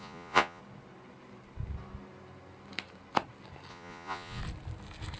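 Plastic and bubble-wrap packaging being cut open with a small paring knife and handled: three sharp snaps, the loudest about half a second in and two close together past the middle, with soft handling thuds and plastic crinkling near the end.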